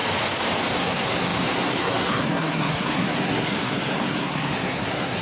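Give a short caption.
Outdoor rural ambience: a steady hiss of background noise with brief high bird chirps, each a quick upward sweep, scattered throughout.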